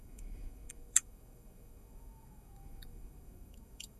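Mouth clicks isolated from a sung vocal recording by iZotope RX's Mouth De-click in clicks-only preview: a sparse, irregular scatter of small sharp clicks, the loudest just over a second in, over a faint low residue. These are the clicks that the de-click process is about to strip from the vocal.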